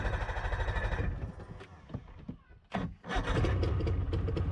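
Evinrude 50 hp two-stroke outboard being cranked. It dies away, then catches a little after three seconds in and runs steadily: a start after years of sitting, out of the water, with no priming or choke.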